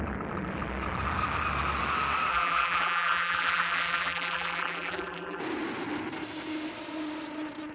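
Closing ambient noise soundscape of a death metal album: a rushing, noisy drone without a beat, with a steady low tone, slowly fading out.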